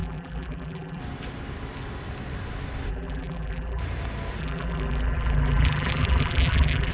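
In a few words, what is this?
road traffic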